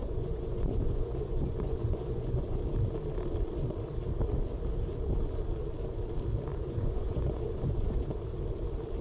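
Wind buffeting and road rumble from a moving bicycle, picked up by the microphone of a seatpost-mounted Cycliq Fly6 rear light-camera. It is a steady, dense rumble with a constant hum and a few faint small rattles.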